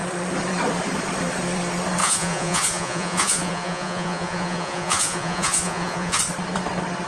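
Pneumatic nail gun firing six times into wood, in two quick runs of three shots about half a second apart.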